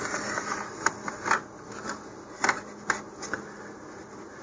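A handful of small, irregular clicks and taps with light scratching as a line is marked along a model rocket's body tube held in a tube marking guide.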